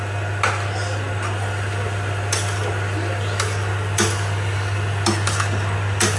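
A spoon knocking and scraping against a cooking pot about every second while grated pumpkin is stirred in ghee, over a steady low hum.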